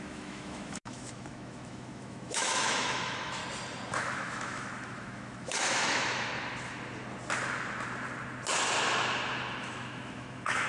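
Badminton rackets striking a shuttlecock in a rally: about six sharp hits, roughly every one and a half to two seconds and alternately louder and softer, each ringing on in the echo of a large sports hall.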